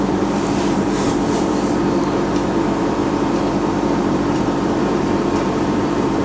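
A steady low hum with a fixed tone that does not change, with a few faint light rustles about one to two seconds in.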